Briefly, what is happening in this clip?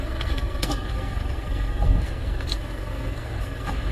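Engines of delivery trucks pulling away close by.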